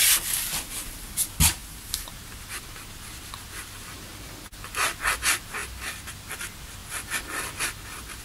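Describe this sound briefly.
Parker Vector pen scratching across watercolour paper in quick, short sketching strokes. The faint scratchy bursts come and go.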